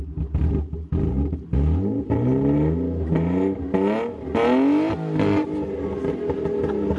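BMW E36's swapped-in M50B20 straight-six heard from behind at the exhaust. It runs at idle, then is revved several times in quick succession from about one and a half seconds in, each blip climbing higher in pitch, before dropping back to idle.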